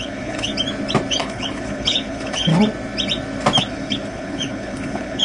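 Newly hatched chicken chicks peeping: a run of short, high chirps, each sliding down in pitch, with a few sharp taps among them, over a steady low hum.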